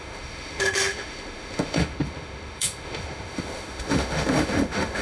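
Three sharp clinks about a second apart, the first with a short ring, then a quick run of hard objects clattering and knocking together near the end.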